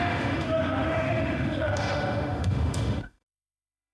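Futsal game sound in a sports hall: players' voices and a held shout, with a few sharp ball strikes on the court. The sound cuts off abruptly near the end.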